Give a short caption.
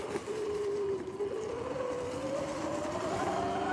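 Sur-Ron X electric dirt bike's motor and drivetrain whine, rising and falling in pitch as the bike speeds up and slows, over the rumble of knobby tyres on grass and dry leaves with scattered bumps.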